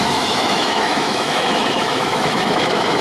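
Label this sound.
freight train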